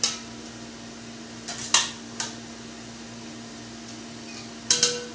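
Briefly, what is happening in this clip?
Metal spoon knocking and scraping against the sides and rim of an aluminium cooking pot as cooked rice is spooned in.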